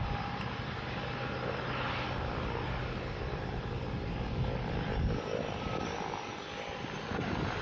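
De Havilland Canada DHC-6-300 Twin Otter's twin PT6A turboprop engines and propellers running steadily as it taxis, heard from a distance, with a faint high whine that rises slowly from about halfway through. A few low thumps come in the middle and near the end.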